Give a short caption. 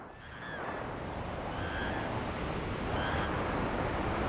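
Freefall airstream buffeting a camera microphone during a tandem skydive.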